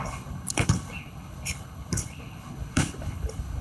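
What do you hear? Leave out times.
Basketball bouncing on an outdoor hard court as it is dribbled.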